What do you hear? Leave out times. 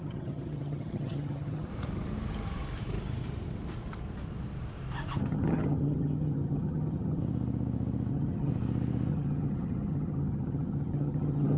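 QJMotor SRV400 V-twin engine running under way.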